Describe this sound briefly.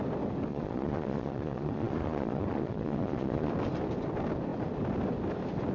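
Steady wind rushing over a microphone held out of the window of a moving train, mixed with the train's running noise.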